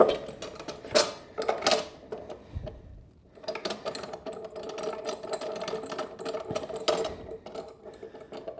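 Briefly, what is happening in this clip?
Long steel bar clamps being fitted and screwed tight across a glued 2x4 timber frame: scattered metal clanks, clicks and knocks.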